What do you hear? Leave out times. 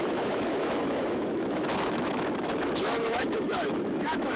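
Loud, steady wind rushing over a phone's microphone held on the hood of a moving car.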